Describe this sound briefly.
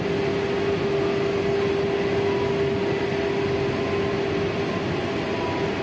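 Heavy machinery running steadily: a loud, even drone with a constant hum that never lets up.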